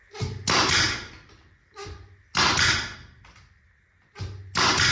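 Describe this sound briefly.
Pneumatic nail gun firing into door casing trim.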